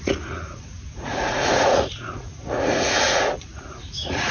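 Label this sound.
breath blowing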